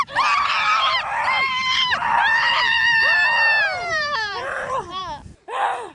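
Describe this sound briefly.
Wind buffeting the microphone.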